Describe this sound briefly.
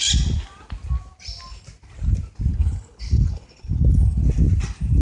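Footsteps and handheld-camera thumps at a walking pace, with birds calling.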